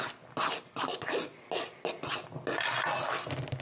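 A utensil scraping and stirring around a stainless steel mixing bowl while folding a soft whipped-topping and cream cheese mixture: a run of irregular scrapes and soft knocks against the metal.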